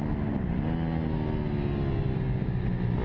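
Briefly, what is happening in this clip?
Mini GP motorcycle engine heard on board while lapping.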